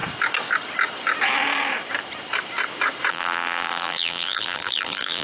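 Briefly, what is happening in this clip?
Birds calling: many short, sharp chirps in quick succession.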